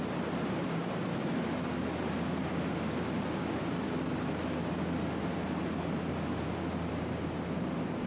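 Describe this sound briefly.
Steady rushing air with a low hum from the ventilation blowers feeding the fabric ducts overhead.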